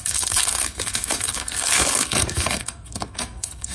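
Foil wrapper of a 2017 Donruss Optic football card pack being torn open and crinkled by hand, loudest about two seconds in. It thins to a few light ticks near the end.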